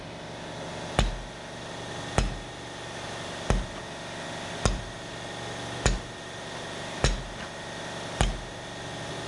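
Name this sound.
hammer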